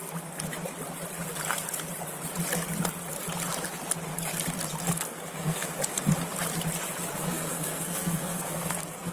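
A fast-flowing creek rushing steadily, with water and gravel sloshing and splashing in a plastic gold pan as it is swirled and washed in the stream.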